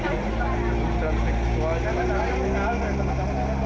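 Indistinct talk over a steady low mechanical hum.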